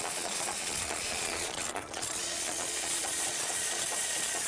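Cordless drill running under load, driving a Speedbinder chain binder tight, with the clicking of a hand-cranked ratchet chain binder. The drill stops just before the end.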